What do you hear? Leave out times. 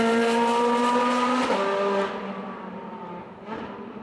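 Ferrari 430 Scuderia's 4.3-litre flat-plane V8 with a straight-pipe exhaust, accelerating hard through the gears. The pitch climbs with each pull and drops back at every upshift.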